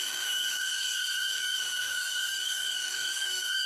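HoverAir X1 palm-sized camera drone hovering, its propellers giving a steady high-pitched whine.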